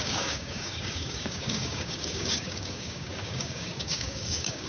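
Pumpkin leaves and stalks rustling as they are picked and handled by hand, with a few sharp snaps and clicks, the loudest near the end.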